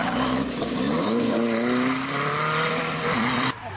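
Renault 5 Turbo rally car accelerating out of a hairpin: its engine note climbs steadily in pitch for about a second, with a thin high whistle rising alongside. Near the end the sound cuts abruptly to a quieter engine.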